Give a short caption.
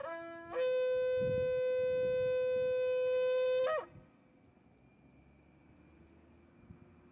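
A shofar (curved horn) is blown in three blasts. The first is short and wavering.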